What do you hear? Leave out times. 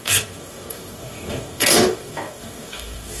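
The removed metal front panel of a washing machine being handled, giving a few short scrapes and rubs.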